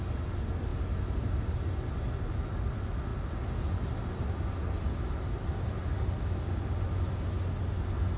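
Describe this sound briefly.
Steady road noise heard from inside a car cabin at highway speed, with tyres running on wet pavement.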